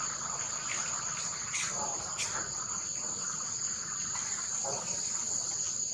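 Steady high-pitched drone of insects, unbroken throughout, with a few faint short chirps or calls over it.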